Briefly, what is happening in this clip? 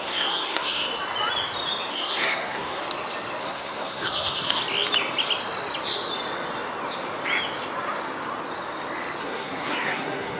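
Small songbirds chirping and singing in short, scattered phrases over a steady outdoor background noise.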